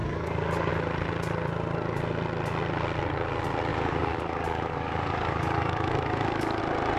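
Helicopter flying low overhead, its engine and rotor running with a steady, even sound.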